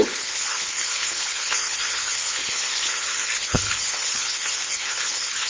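Chopped onions and tempering spices sizzling in hot oil in a kadai: a steady frying hiss with small crackles, and a single knock a little past halfway.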